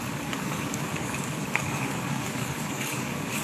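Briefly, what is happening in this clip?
Sauce with chicken feet bubbling steadily in a wok, with scattered sharp pops and clicks.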